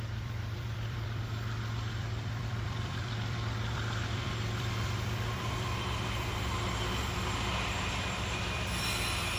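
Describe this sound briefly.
BNSF freight train's diesel locomotives approaching and drawing alongside, a steady low engine drone growing louder as the units come close.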